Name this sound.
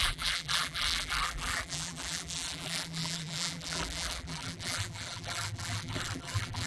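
scrubbing brush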